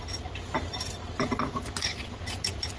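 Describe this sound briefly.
A metal spoon stirring cream cheese in a glass bowl, knocking and scraping against the glass in quick, irregular clicks.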